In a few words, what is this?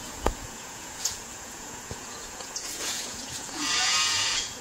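animal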